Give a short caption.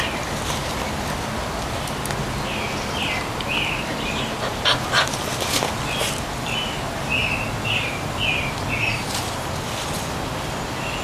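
Small birds chirping in short, repeated bursts in the background, with a few sharp clicks or knocks.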